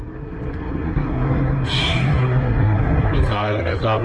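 Steady low rumble of a car driving, engine and road noise heard from inside the cabin, with a short hiss about two seconds in.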